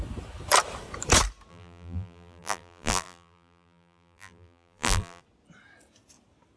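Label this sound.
nail gun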